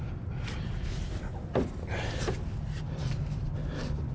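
Handling noise under a car's hood: soft rustling and scraping as the AC canister and its lines are moved by hand, with one sharp knock a little under two seconds in.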